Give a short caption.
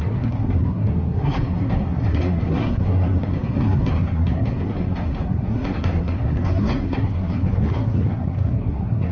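Inside a MAZ-215 articulated city bus on the move: the engine runs steadily under the drone of the rolling bus, and the body rattles.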